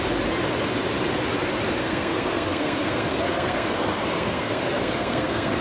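Man-made waterfall pouring down a rock face into a pond: a steady, even rush of falling water.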